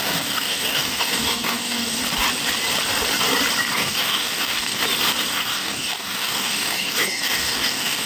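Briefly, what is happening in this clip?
Burning slash and brush on a cleared hillside: a fire crackling with many sharp pops over a steady hiss.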